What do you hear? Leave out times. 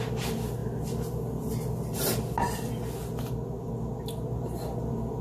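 Kitchen clatter from a red cooking pot being set down on the counter.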